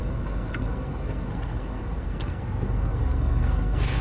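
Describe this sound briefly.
Steady low hum inside a car's cabin while a man chews a bite of cinnamon roll.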